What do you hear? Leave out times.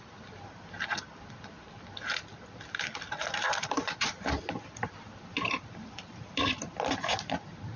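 Irregular light clicks and taps, some in quick clusters, with a faint rustle between them.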